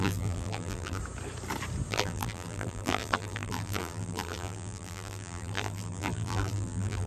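Footsteps crunching over a beach of loose rounded pebbles and stones, the stones clacking against each other in irregular sharp clicks at walking pace.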